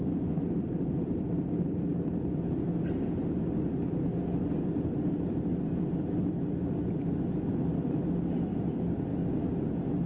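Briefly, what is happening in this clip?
Cabin noise of an Airbus A320-214 in flight, heard from a seat over the wing: a loud, steady drone of airflow and its CFM56-5B engines, with a low hum running through it. The aircraft is descending toward landing.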